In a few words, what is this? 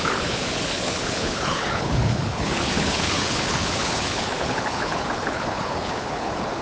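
noise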